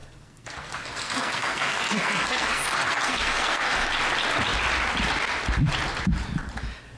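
Audience applause in a large room, starting about half a second in and dying away near the end, with a couple of low thumps about five and a half seconds in.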